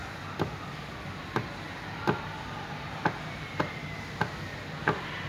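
Eight sharp, single knocks on a tabletop, roughly one every three-quarters of a second, coming a little closer together toward the end.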